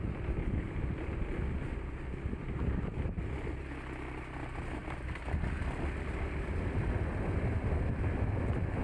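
Motor scooter running steadily while being ridden.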